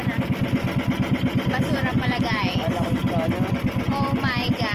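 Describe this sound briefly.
Small outrigger fishing boat's engine running steadily under way, a loud, rapid, even pulse with no change in speed. A woman's voice talks over it at times.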